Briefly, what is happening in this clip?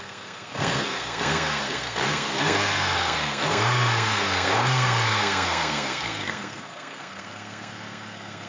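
Nissan SR20DE 2.0-litre twin-cam 16-valve inline-four engine idling steadily.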